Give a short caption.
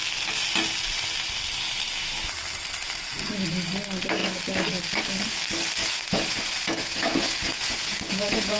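Sliced onions and green chillies sizzling in hot oil in a metal kadai, being sautéed. A metal spoon stirs them, scraping and tapping against the pan in sharp clicks over the steady hiss.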